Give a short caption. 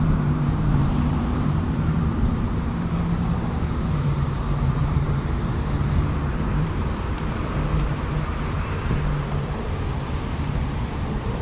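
Road traffic noise.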